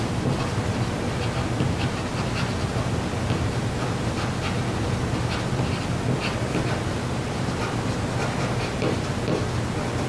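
Eraser scratching and rubbing on charcoal-covered paper in short, irregular strokes as highlights are lifted out of the drawing, with two slightly louder taps near the end.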